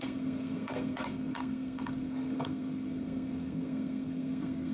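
Spoon clicking against a bowl as a glass-noodle salad is tossed: a handful of light, irregular clicks in the first two to three seconds, then they stop, over a steady low hum.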